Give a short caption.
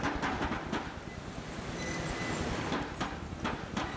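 Steady city street traffic noise, with cars passing and a continuous low rumble.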